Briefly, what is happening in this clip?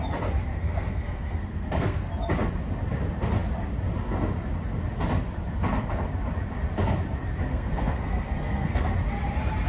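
Sotetsu 20000 series electric train running at speed, heard from inside the driver's cab: a steady wheel-and-rail rumble with sharp clacks at uneven intervals as the wheels cross rail joints and points.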